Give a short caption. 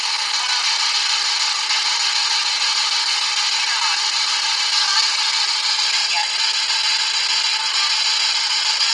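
A steady high-pitched hiss with faint steady whine tones running through it.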